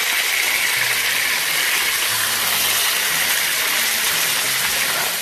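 Spice-rubbed chicken pieces frying in hot oil in a nonstick wok: a steady sizzle as they are turned with a slotted spatula.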